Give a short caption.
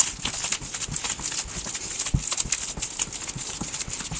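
Soft yeast dough being kneaded by hand in a bowl as butter is worked into it: many quick, irregular sticky clicks and slaps of wet dough against the fingers and bowl.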